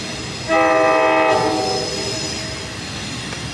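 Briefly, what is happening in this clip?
Approaching train's locomotive horn sounding the grade-crossing pattern.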